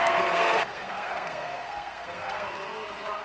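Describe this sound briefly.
Crowd in a gymnasium chattering and calling out, with some clapping, between quarters of a basketball game.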